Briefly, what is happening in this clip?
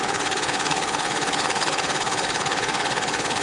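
A small machine running steadily, with a constant tone and even noise that do not change at all.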